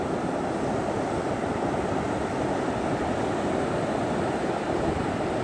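Rough pre-storm ocean surf breaking offshore and washing up a flat sand beach: a steady, continuous rushing wash with no distinct single wave crashes.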